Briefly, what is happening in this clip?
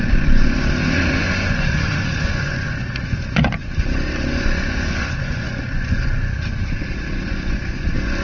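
Enduro dirt bike engine running at riding speed, with clatter from the bike over the rough track.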